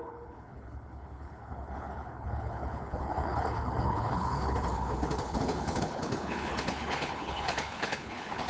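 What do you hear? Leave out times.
WDP4D diesel locomotive passing at speed with a passenger train.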